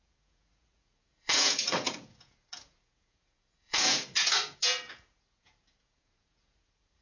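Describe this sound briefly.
Umarex CO2 Makarov air pistol firing .177 shots at a steel knock-down target box.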